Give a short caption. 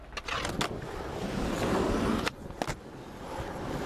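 Skateboard wheels rolling over asphalt, heard close up from a camera mounted on the board: a continuous rough rumble broken again and again by sharp clacks.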